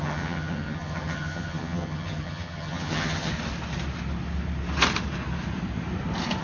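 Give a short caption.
Hitachi hydraulic excavator's diesel engine running steadily under load as it tears down a building, with repeated crashes and cracks of breaking wood and falling debris.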